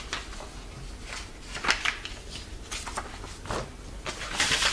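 Paper sheets being handled on a tabletop: a few brief rustles and scrapes, the loudest about two seconds in, then a longer sliding rustle near the end.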